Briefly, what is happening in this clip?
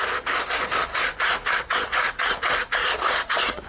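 Sandpaper rubbing in rapid back-and-forth strokes inside a cardboard rocket body tube, resanding its rear edge after the thin super glue sealing it has hardened, to get a loose slip fit for the coupler.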